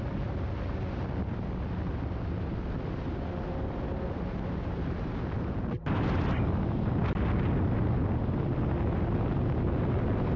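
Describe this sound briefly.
Ferrari 488 Spider cruising gently with the roof down: a steady low rumble of wind and road noise with the engine faint beneath it, no revving.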